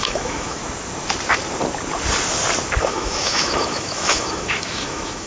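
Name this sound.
insect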